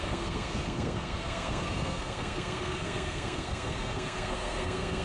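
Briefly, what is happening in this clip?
Piaggio Beverly 300 scooter's single-cylinder engine running under way.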